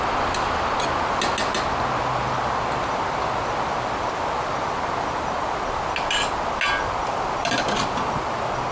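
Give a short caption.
Steady rushing of river water, with scattered sharp clicks and light knocks.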